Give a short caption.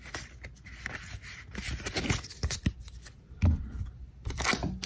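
Playing cards rustling softly as they are handled.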